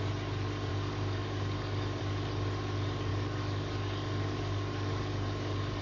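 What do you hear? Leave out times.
Aquarium pump humming steadily, a low even hum that does not change.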